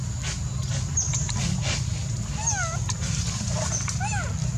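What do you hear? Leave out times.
A macaque giving two short wavering cries, each rising and falling in pitch.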